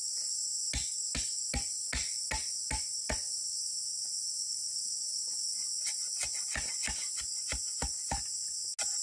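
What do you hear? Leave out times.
Insects chirring steadily, with sharp knocks of a tool striking something in three runs.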